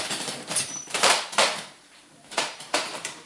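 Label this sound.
footsteps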